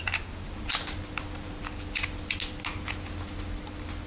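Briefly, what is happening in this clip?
Hard plastic clicks and taps as an action camera is handled and fitted into a plastic protective frame: irregular sharp clicks.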